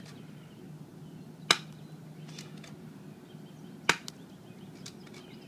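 Two sharp snaps of a 230 FPS airsoft pistol firing, about two and a half seconds apart, each followed about a second later by a fainter click; the cans are missed.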